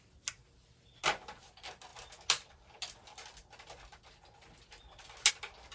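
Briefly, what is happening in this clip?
Manual die-cutting machine being cranked as the acrylic plate sandwich with the die and cardstock rolls through: scattered clicks and creaks, with a few louder knocks.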